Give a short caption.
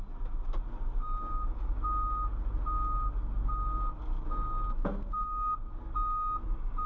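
Case 590 Super M backhoe's diesel engine running under the cab.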